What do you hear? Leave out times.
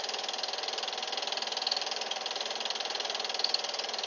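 8mm film projector running: a steady mechanical whirring clatter that holds unchanged throughout.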